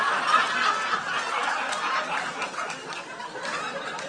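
Audience laughing, the laughter slowly dying down over a few seconds.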